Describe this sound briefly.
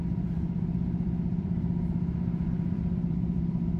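Class 156 Super Sprinter diesel multiple unit's underfloor Cummins diesel engine running steadily under power as the train gets under way, heard from inside the passenger saloon as a low, even drone.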